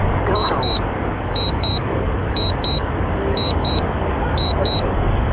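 Drone remote controller's warning alarm: a high double beep repeating about once a second, signalling a weak controller link as the drone flies back on return-to-home.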